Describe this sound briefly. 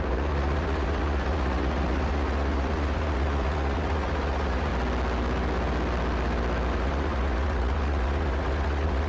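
Paramotor engine running in flight, heard through wind noise on the microphone.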